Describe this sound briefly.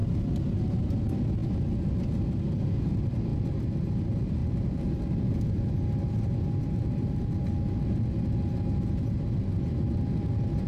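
Boeing 777-300ER's GE90-115B engines heard from inside the cabin, spooling up for take-off: a steady whine.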